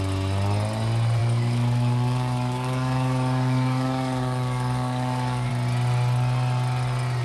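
Off-road 4x4's engine held at steady high revs, one constant droning pitch, as the vehicle crawls up a mud slope on its winch line.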